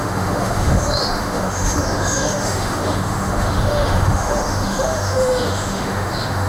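Birdsong: small birds chirping in short, quick high notes, and a pigeon cooing in a run of short low notes about two a second, over a faint steady low hum.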